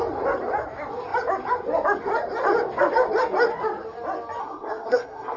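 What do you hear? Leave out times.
Many kennel dogs barking, their barks overlapping without a break.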